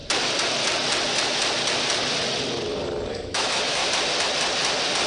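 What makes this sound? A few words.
pistol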